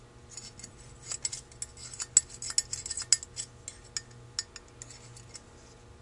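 Light metallic clicking and tapping as a wire pick probes the check-ball well of a Holley 2280 carburetor's cast body, trying to free a stuck check ball. The clicks come quickly and irregularly for a few seconds, then thin out as the body is turned over.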